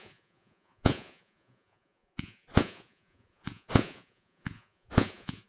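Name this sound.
fireworks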